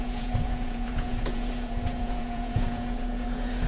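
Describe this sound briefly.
Electric potter's wheel motor humming steadily, with a few faint knocks and clicks of tools being handled.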